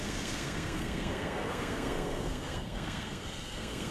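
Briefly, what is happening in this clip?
Wind rushing over the microphone of a camera carried by a paraglider in flight: a steady, low buffeting noise.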